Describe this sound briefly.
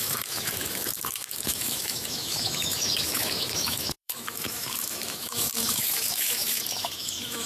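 Golden retriever gnawing on a wooden stick close to the microphone: repeated cracks and crunches of the wood between its teeth.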